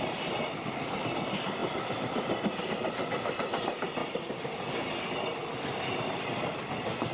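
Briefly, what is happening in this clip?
A long JR Freight container train's flatcars rolling past close by, wheels clattering steadily over the rail joints.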